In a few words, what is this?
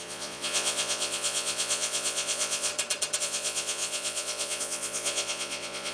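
scroll saw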